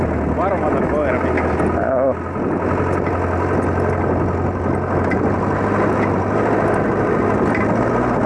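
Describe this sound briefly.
Off-road buggy engine running steadily while driving over rough field ground, with wind on the microphone.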